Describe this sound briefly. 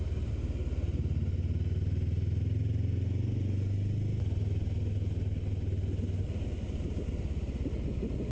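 Honda CBR400R's 399 cc parallel-twin engine running under way at low town speed, its note stepping up and down a few times with throttle and gear changes.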